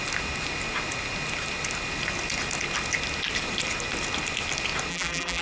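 A cat eating wet food from a bowl: irregular small wet clicks and smacks of chewing, busiest in the middle.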